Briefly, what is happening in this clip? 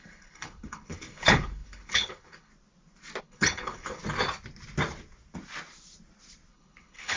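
Irregular knocks, clunks and rattles of stored wooden pieces and odds and ends being shifted about by hand while rummaging through a pile.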